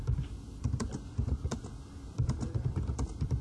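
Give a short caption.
Typing on a computer keyboard: key clicks in quick, irregular runs.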